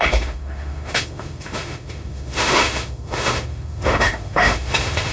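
Rusty Model A front axle assembly, with its brake drums and leaf spring, being shifted on steel jack stands: metal clanks and knocks, a cluster right at the start and then single knocks every second or so.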